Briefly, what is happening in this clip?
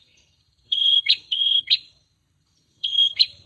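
A caged tailorbird singing loud, sharp, high chirps.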